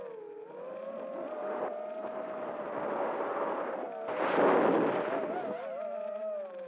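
FPV quadcopter's electric motors and propellers whining in flight, the pitch wavering up and down with the throttle. About four and a half seconds in, a louder rush of air and prop noise swells for about a second, then the whine settles again.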